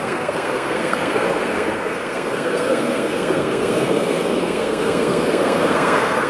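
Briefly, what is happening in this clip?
Surf breaking and washing in around a wader, a steady rush that swells and fades with each wave.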